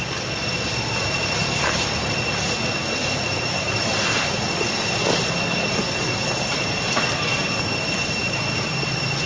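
Steady outdoor background sound: one constant high-pitched whine over a low hum and hiss, with a few faint short chirps.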